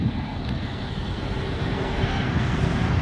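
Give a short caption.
Jet engines of landing airliners.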